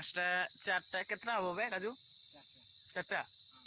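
Insects in the trees droning in a steady high-pitched chorus without a break.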